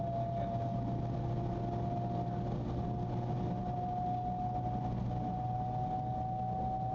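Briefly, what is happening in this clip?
Inside a 300 series Shinkansen car.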